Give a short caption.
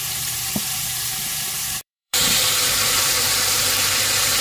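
Breaded chicken deep-frying in hot oil in a pot under a mesh splatter screen: a steady sizzle.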